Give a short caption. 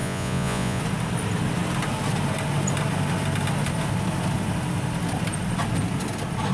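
Safari jeep's engine running as the jeep drives along a narrow road, heard from inside the vehicle.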